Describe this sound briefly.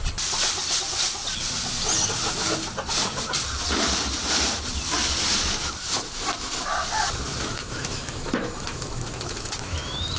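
Rice straw burning around metal tins, crackling and rustling, while chickens cluck.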